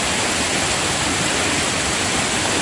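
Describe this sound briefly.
Floodwater rushing through the rapids of a rain-swollen creek: a loud, steady rush of water.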